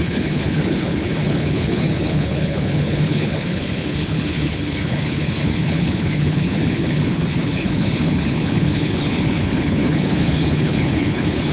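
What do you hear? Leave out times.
Freight train cars rolling past in a steady rumble of wheels on rail, without a break.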